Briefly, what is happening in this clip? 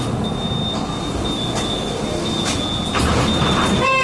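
Tram running along the track.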